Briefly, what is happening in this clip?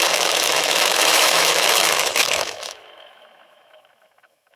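FPV model aircraft's motor and propeller running steadily, heard from the onboard camera.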